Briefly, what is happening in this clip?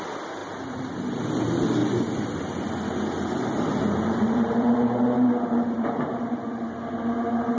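Cars driving through a road tunnel, their engine notes rising and falling in pitch as they pass.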